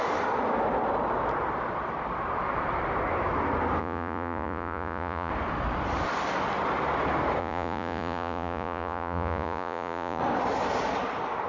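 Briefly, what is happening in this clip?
Airbus A220-300's Pratt & Whitney PW1500G geared turbofans running at taxi power.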